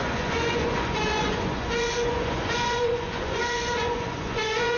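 Empty steel coal hopper cars rolling past on the rails. The wheels rumble and clack, with a steady high-pitched squeal or ring and a bright metallic ringing that comes back about every half second or so.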